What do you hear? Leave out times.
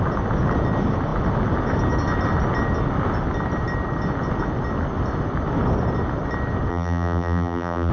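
Wind rushing over a helmet-mounted microphone, mixed with the rumble and crunch of bicycle tyres rolling over a loose dirt trail on a fast downhill.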